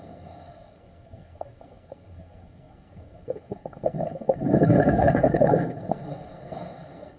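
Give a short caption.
Scuba diver's exhaled breath bubbling out of the regulator, heard underwater.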